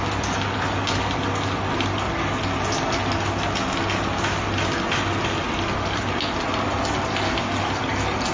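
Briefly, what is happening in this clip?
Steady trickle of water running through a hydroponic growing rack's PVC pipes and troughs.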